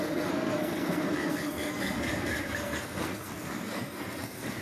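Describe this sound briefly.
The horn of a 3ES5K 'Ermak' electric locomotive sounds a single note.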